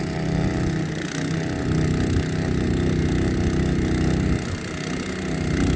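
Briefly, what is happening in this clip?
Single-stage snowblower's small engine running steadily as it clears deep snow, dipping briefly in level a few times.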